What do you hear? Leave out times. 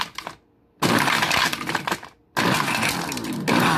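Hamilton Beach smoothie blender's 650-watt motor crushing plain ice cubes with no liquid, in a plastic jar.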